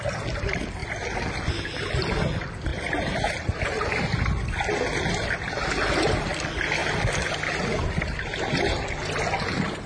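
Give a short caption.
Rubber water boots wading slowly through shin-deep floodwater, sloshing and splashing with each slow step in a steady rhythm, inside a flooded railway tunnel.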